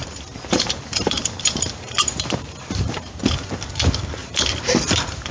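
Footsteps of people walking on a gritty paved lane: irregular, overlapping steps, several a second.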